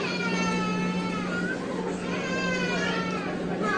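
A young child giving two long, high-pitched wailing cries, each lasting over a second, over the steady low hum of the ferry's engines.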